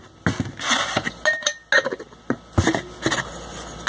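A glass canning jar and its metal lid being handled on a workbench: a series of sharp clinks and knocks, one of them ringing briefly about one and a half seconds in.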